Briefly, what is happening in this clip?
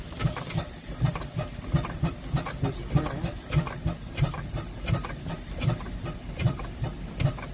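Merryweather steam fire pump's small steam engine running slowly.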